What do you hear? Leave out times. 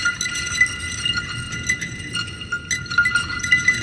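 Art-film soundtrack of high, glassy chiming tones, a rapid shimmering flutter held on a few fixed pitches.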